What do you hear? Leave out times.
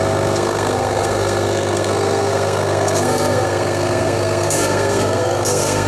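Breville Barista Express Impress's vibratory pump humming steadily as it pushes water through the portafilter under brewing pressure during a shot.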